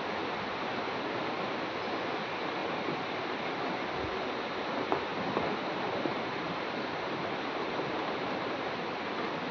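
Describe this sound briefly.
Steady rain falling on coconut palms and dense trees, an even, unbroken hiss of rainfall.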